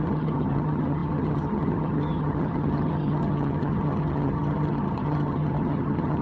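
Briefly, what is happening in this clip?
Jet airliner cabin noise at a window seat in descent: a steady low rush of engines and airflow, with a faint steady whine riding on it.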